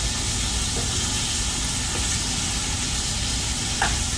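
Hamburger patties sizzling steadily in a hot skillet as they brown, with one short click near the end.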